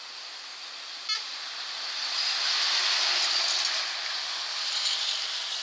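Scania lorry passing on a highway, its tyre and engine noise swelling to a peak about halfway through and then fading. A single short horn toot sounds about a second in.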